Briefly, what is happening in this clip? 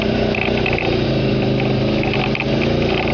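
ATV engine running over a rough dirt trail.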